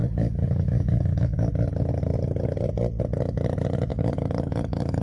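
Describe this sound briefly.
Mazda RX-7 FD's twin-turbo two-rotor rotary engine running with a rapid, uneven pulsing, its revs swelling and easing back a few times.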